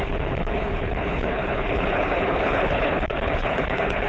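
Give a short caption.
Steady, loud rush of riding noise from a bicycle in city traffic: passing cars and road noise, including inside a road tunnel, mixed with wind on the handlebar camera's microphone.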